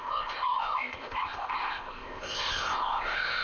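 Several voices shouting and calling out on a lacrosse field during play, overlapping, with a loud call about three-quarters of a second in and more calling toward the end.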